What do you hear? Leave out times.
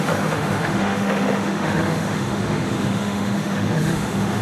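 Fisher & Paykel DD60DCW7 DishDrawer dishwasher running a wash: the pump hums steadily under water spraying and sloshing inside the drawer.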